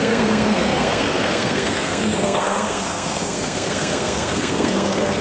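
A small live-steam model locomotive running past close by with its train of wagons: a steady hiss of steam with the wheels rolling on the track, the hiss brightest around the middle.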